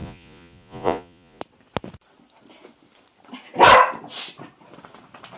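A dog barks once, loudly, about three and a half seconds in, followed half a second later by a fainter, higher sound; a few small clicks and knocks come before it.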